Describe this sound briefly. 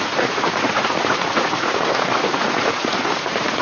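Steady rain falling.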